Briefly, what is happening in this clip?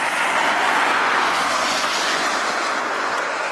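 A car passing along the road.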